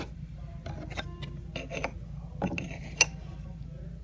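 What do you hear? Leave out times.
Scattered light clicks and taps from fingers handling a lump of putty and a plastic stamp on a wooden board, over a low steady hum.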